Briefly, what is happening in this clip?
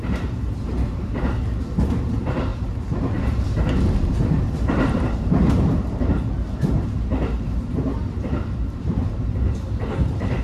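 Train running on rails, heard from inside the passenger car: a steady low rumble with the wheels clicking over rail joints.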